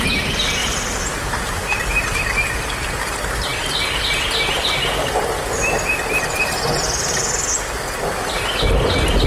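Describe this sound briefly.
Birds chirping over a steady rain-like hiss.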